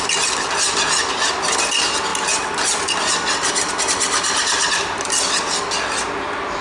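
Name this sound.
whisk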